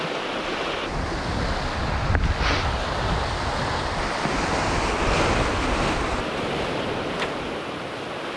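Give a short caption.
Sea surf washing over shoreline rocks, with wind buffeting the microphone.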